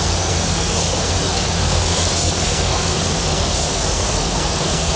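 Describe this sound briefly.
Air-atomising paint spray gun hissing steadily as sealer is sprayed onto a truck bedside panel.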